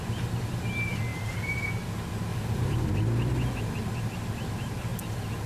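Vehicle engine idling steadily, with a bird's short whistle about a second in and a quick even run of chirps from about three seconds on.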